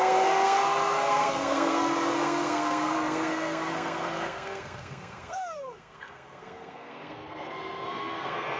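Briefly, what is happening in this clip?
Ford Shelby GT500's supercharged V8 and a twin-turbo Nissan 300ZX's V6 at full throttle in a roll race, the engine notes climbing in pitch with a couple of gear changes.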